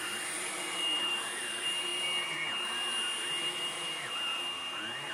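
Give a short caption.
Hoover Blade Plus cordless stick vacuum running steadily, with a constant high motor whine and a lower tone that wavers up and down as it works.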